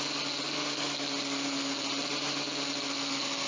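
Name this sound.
orbital sander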